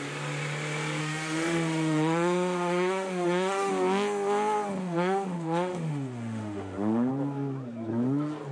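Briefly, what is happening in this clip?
Honda Civic rally car engine revving up and down over and over as the car drives across a soft grass field after going off the stage.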